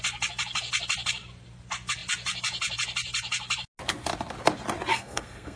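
Toothbrush bristles scrubbing against a cockatiel's beak in quick scratchy strokes, about seven or eight a second, with a short pause partway through. About three and a half seconds in, a white-bellied caique's beak nibbling and tapping at a cord in irregular clicks.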